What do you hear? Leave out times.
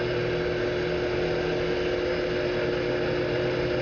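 Shopsmith 10ER driven by belt from a Leeson 3/4 HP DC motor, running steadily without load in medium range at about 1600 rpm and up. It makes a steady hum with a constant tone over a low rumble.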